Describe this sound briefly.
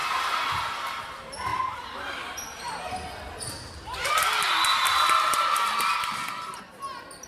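Volleyball being hit back and forth in an echoing school gym, with sharp smacks of the ball.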